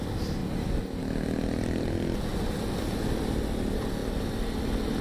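Motorcycle engine running at riding speed under heavy wind rush on the microphone, its note shifting a little a couple of times.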